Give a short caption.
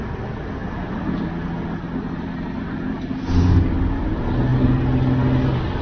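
2020 Jeep Cherokee's 3.2-litre V6 driving along, a steady low engine and road rumble whose engine tone steps lower a couple of times.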